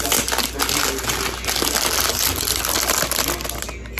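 Plastic Nongshim Shin Black instant-noodle packet crinkling as it is handled and turned over: a run of crackles that eases off near the end.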